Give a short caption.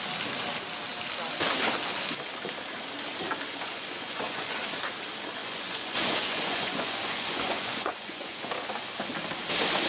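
Stream rushing over boulders: a steady hiss of running water that changes abruptly in loudness several times.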